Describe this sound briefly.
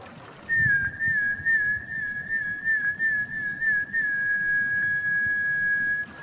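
Snakehead-lure whistle call.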